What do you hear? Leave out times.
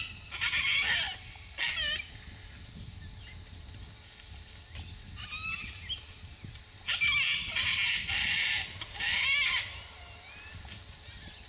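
Sulphur-crested cockatoos screeching.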